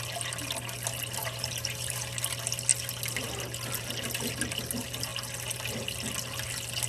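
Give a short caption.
Water trickling steadily in a turtle tank, over a low steady hum.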